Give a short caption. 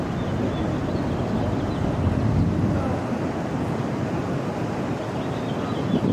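Wind buffeting the microphone, a steady rushing noise over outdoor street ambience.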